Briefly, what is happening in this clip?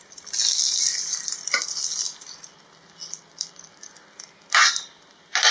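Cashews frying in hot ghee in a pan.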